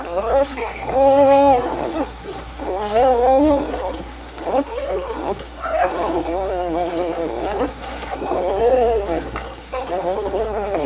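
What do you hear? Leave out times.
Newborn German Shorthaired Pointer puppies crying, a string of high, squeaky whines with wavering pitch, one after another almost without pause.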